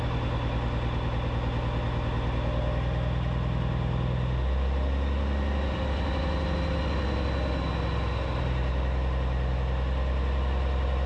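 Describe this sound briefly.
Caterpillar C15 diesel engine of a 2006 Peterbilt 379 semi running steadily at low revs.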